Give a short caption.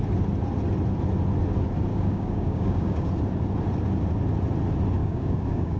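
Marksan K-BOS Mudmaster MS-1200 rice combine harvester running as it cuts paddy.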